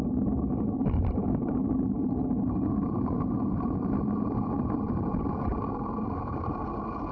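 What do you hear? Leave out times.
Wind buffeting the microphone of a bicycle-mounted camera, with the tyres rolling on asphalt: a loud, steady rush with a few short clicks from bumps.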